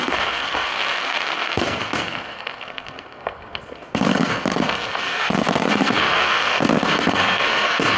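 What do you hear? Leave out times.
Daytime fireworks display.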